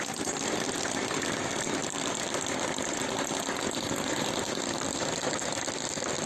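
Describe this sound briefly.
Meltwater trickling steadily, with many small scattered drips.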